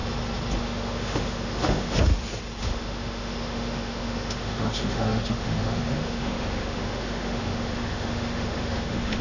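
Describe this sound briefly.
Kia light truck's engine running steadily, heard from inside the cab, held at the half-clutch against the applied foot brake so the truck does not move off.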